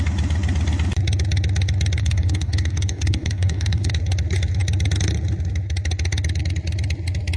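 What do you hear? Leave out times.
Harley-Davidson Dyna Wide Glide's air-cooled V-twin running through Vance & Hines exhaust pipes, idling with a low, steady beat.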